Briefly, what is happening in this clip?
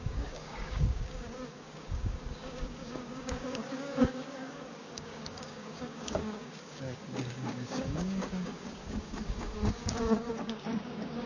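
Honeybee colony buzzing steadily at an open hive.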